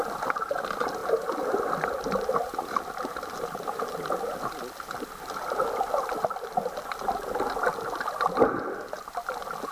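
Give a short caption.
Muffled underwater sound of water moving and gurgling around a submerged camera.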